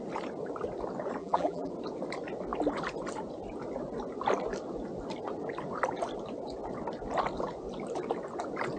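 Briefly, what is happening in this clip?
Water gurgling and lapping against a kayak hull while it is paddled, with many small irregular splashes and drips.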